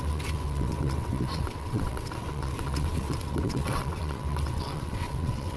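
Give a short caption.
Car driving slowly, heard from inside the cabin: a steady low rumble with scattered light clicks and taps.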